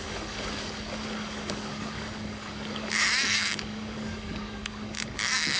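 Wind and water noise over a steady low hum. A fishing reel buzzes in two short spells with a wavering pitch, about three seconds in and again near the end, as a hooked barracuda is fought from a kayak.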